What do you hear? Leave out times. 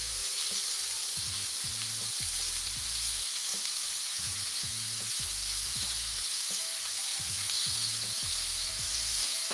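Cubes of raw beef sizzling on a hot flat-top griddle: a steady high frying hiss, with a few sharp clicks scattered through it.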